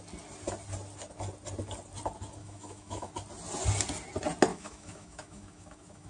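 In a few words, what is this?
screwdriver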